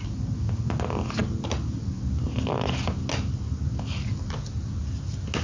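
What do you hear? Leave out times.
Tarot cards being handled and laid out on a marble tabletop, faint.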